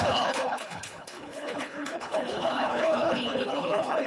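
Chatter: several voices talking over one another, with a laugh at the start.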